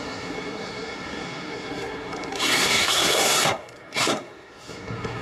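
Cordless drill driving a screw into sheet metal: one run of about a second, then a short second burst to seat it.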